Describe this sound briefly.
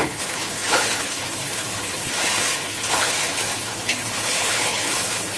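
Chicken drumsticks sizzling in hot oil and masala in a non-stick pot while a wooden spatula stirs and turns them, scraping against the pot; this is the frying (bhuna) stage of the curry base for biryani.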